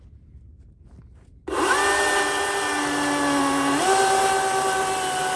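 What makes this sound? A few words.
chainsaw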